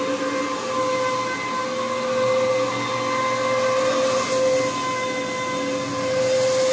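Carpet-cleaning machine running steadily: a constant mechanical whine over a hiss, getting a little louder and hissier in the second half.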